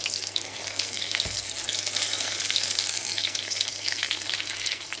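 Coated garfish fillets frying in shallow oil in a stainless steel frying pan: a steady, crackling sizzle as tongs turn and lift the fillets.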